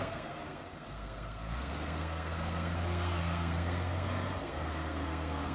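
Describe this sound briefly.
Komatsu D53P bulldozer's diesel engine running hard.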